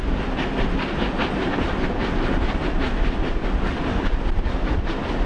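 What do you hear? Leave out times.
Double-headed steam-hauled passenger train, locomotives 3016 and 3642, climbing a steep grade, heard from a carriage window: a loud, continuous din of the engines working and the wheels running on the rails.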